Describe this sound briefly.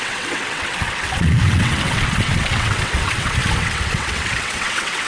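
A thin seasonal waterfall trickling down a limestone rock face: a steady splashing hiss of running water.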